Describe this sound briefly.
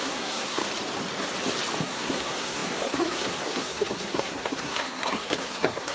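Shallow rocky river rushing, with a mule's hooves splashing as it wades through the current.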